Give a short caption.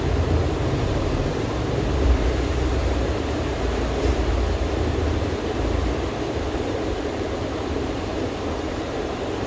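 Steady rushing noise of running ceiling fans filling the room, even throughout with no distinct events.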